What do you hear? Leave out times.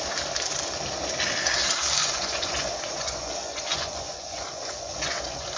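Thick lentil curry bubbling and frying in a small saucepan while a silicone spatula stirs it, with a few soft scraping strokes against the pan.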